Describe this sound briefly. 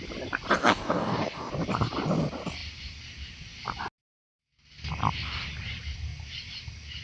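Raccoons squabbling over food.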